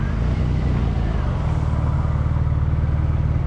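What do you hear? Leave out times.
BMW R nineT's air/oil-cooled boxer twin running under way, its pitch rising and falling through the gears.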